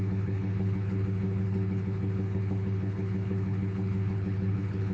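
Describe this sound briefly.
Ford Cargo 2520 truck's diesel engine idling steadily through a modified loud exhaust, an even, unchanging idle note from the chrome-tipped tailpipe.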